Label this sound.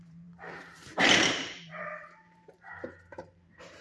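dog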